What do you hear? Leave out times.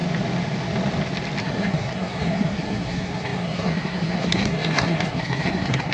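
Wind buffeting the microphone of a bike-mounted camera: a steady low rumble.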